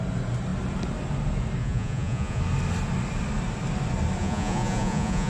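Steady low-pitched background rumble with no distinct events.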